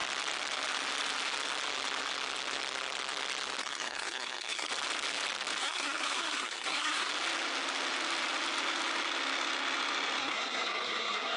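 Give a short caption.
Boeing-Stearman Model 75 biplane's radial engine running steadily in flight, under a heavy rush of wind on the wing-mounted camera.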